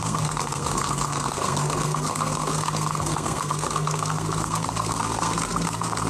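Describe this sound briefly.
Horses' hooves clip-clopping on an asphalt road in a fast, even rhythm under riders. A low steady hum that wavers in pitch runs alongside.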